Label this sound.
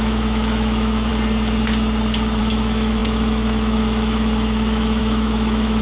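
cat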